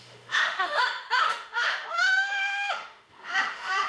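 People laughing in short bursts, with one long drawn-out vocal cry about two seconds in, a reaction to the taste of a foul-tasting jelly bean.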